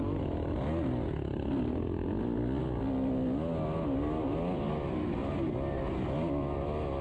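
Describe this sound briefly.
Motocross bike engine under race load, heard close from the bike itself. It revs up and drops back again and again as the rider accelerates, shifts and brakes around the dirt track.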